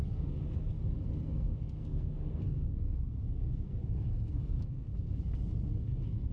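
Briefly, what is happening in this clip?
Car engine running and tyres rolling over a rough, rutted dirt road, heard from inside the cabin as a loud steady drone, with a few faint knocks from the bumps.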